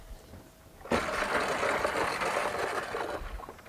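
Chalk scratching across a blackboard for about two seconds, after a low thump at the start.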